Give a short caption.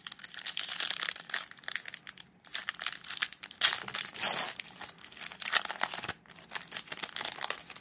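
Shiny foil wrapper of a Topps baseball card pack being crinkled and torn open by hand.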